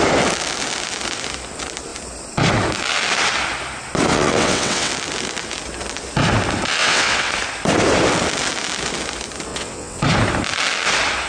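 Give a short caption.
A 500-gram, 12-shot consumer fireworks cake (Absolute Power) firing its shots one after another.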